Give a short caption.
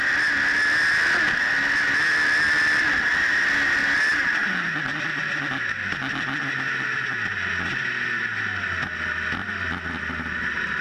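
Sprint 1600 autocross buggy's engine heard on board.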